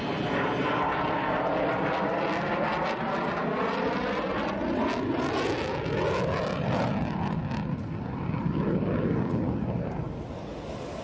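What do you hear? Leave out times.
F-16 fighter jet flying past with its afterburner lit.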